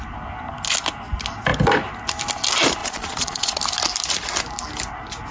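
Plastic wrapper of a Panini Mosaic trading-card pack crinkling and tearing as it is opened by hand, in a run of crackles and clicks that is loudest about two seconds in.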